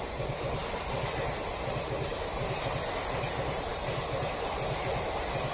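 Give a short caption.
Indian Railways express coaches run past at speed.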